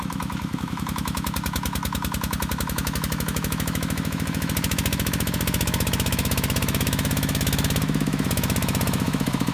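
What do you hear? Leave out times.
Single-cylinder diesel engine of a công nông, a two-wheel-tractor log hauler, running under load with a fast, even chugging beat.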